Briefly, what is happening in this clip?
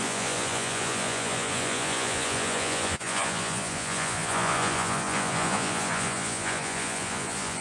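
Heavy tropical-storm rain pouring down steadily, mixed with the rush of floodwater running along the street.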